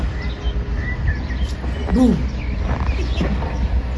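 Small birds chirping over a steady low rumble, with one short, lower-pitched arching call about two seconds in.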